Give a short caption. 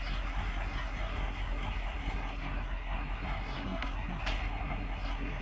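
EMD GL18B diesel locomotive running with a steady low engine drone as it pulls its train away.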